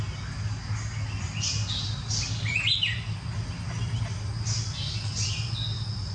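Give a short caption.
Small birds chirping on and off.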